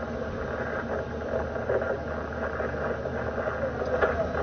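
Diesel engine of a KATO MR-350R rough-terrain crane running steadily with a low hum.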